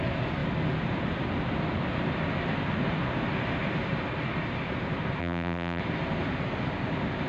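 Steady road and tyre noise of a car travelling at freeway speed, heard from inside the cabin.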